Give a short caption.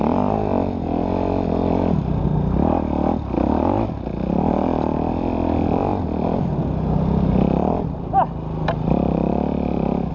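Enduro dirt bike engine running as the bike is ridden along a rough trail, its revs rising and falling with the throttle, with occasional knocks and rattles from the bike over bumps.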